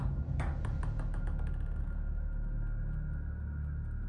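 A ball bouncing on a floor with a ringing clank at each bounce. The bounces come quicker and fainter until it comes to rest about two seconds in, over a loud low droning rumble.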